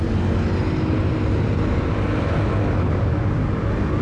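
Steady city road traffic: car engines and tyres passing on a busy multi-lane avenue.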